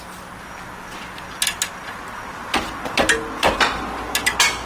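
Hand socket ratchet clicking in short, irregular groups of sharp metallic clicks as the rear brake caliper bracket bolts are tightened. The clicks start about one and a half seconds in.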